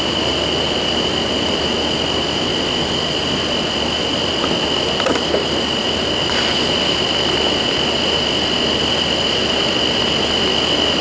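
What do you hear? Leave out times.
Crickets chirring steadily, a continuous high-pitched trill over a low hiss.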